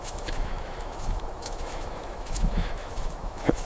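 Footsteps on dry fallen leaves and sticks on a forest floor, a few irregular rustling steps.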